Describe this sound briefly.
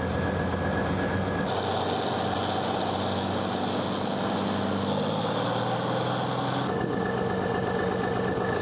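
Farm tractor diesel engines running steadily, heard in several short clips.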